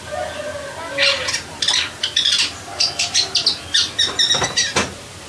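Long-tailed shrike (pentet) calling in two bursts of rapid, sharp, sparrow-like chirps, with a few softer lower notes before the first burst.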